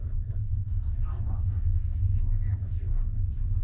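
Steady low rumble of a passenger train carriage's interior on the Enterprise, with faint voices underneath.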